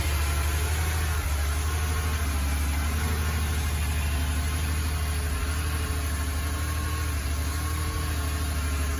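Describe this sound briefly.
1981 Porsche 911 SC's air-cooled 3.0-litre flat-six idling steadily just after a cold start.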